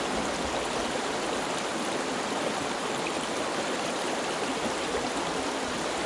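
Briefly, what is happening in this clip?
Small rocky stream running over stones and riffles: a steady rush of water.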